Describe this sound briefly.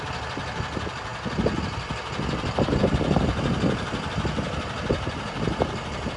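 2006 Ford F650 service truck running, a steady mechanical noise with irregular low rumbles.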